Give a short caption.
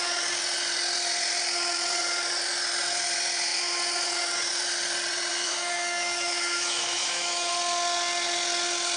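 CNC wood router spindle running steadily, its bit carving a wooden door panel: a constant whine over the hiss of cutting, with short higher tones coming and going.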